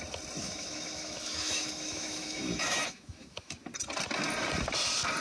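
HP Officejet 4630 inkjet printer running a copy job: a steady mechanical whir with a hum, a short louder rush about two and a half seconds in, then a few clicks and more mechanism noise near the end.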